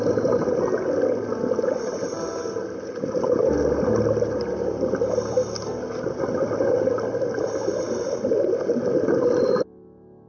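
Underwater scuba-diving sound: a diver's regulator breathing with exhaled bubbles gurgling, breaths coming about every two to three seconds over a steady low hum. It cuts off suddenly near the end.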